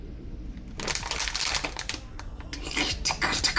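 Crinkly plastic packet squeezed and crumpled in the hand: a quick run of crackles starting about half a second in, pausing briefly, then crackling again.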